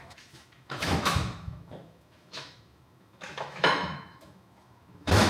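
Built-in microwave being loaded: a few short rustles and knocks as the door is opened and the parchment-wrapped taco is put inside, then the door is shut with a sharp clunk near the end, the loudest sound.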